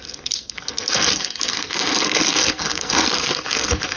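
White plastic poly mailer crinkling as it is torn open by hand and the contents are pulled out, quiet for about the first second and then a dense, continuous crackle. A low thump comes near the end.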